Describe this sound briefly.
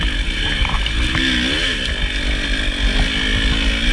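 KTM 300 XC-W two-stroke dirt bike engine revving up and down as it is ridden, with scattered knocks.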